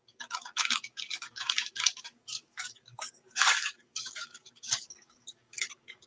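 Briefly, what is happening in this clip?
Irregular clicking and rustling of small objects being handled on a table, in uneven bursts, with a faint steady hum underneath.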